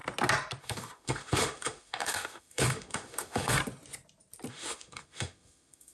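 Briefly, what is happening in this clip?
Plastic toiletry bottles and boxes clacking against clear plastic organiser trays as they are set into a drawer.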